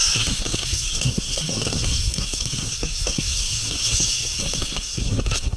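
Rider's tube sliding down an enclosed water slide: rushing, spraying water over a continuous low rumble, with many quick knocks as the tube bumps along the flume.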